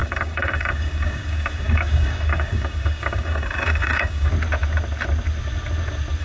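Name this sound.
off-road vehicle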